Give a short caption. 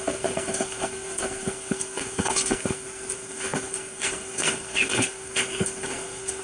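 A cardboard lamp box being handled.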